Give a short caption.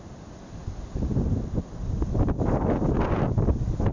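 Wind buffeting the microphone and blowing through the trees.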